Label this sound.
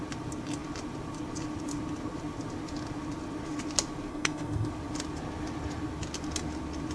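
paper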